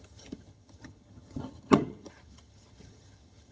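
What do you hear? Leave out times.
Plastic door trim panel on a Nissan Murano Z51 front door being tugged by hand at its edges.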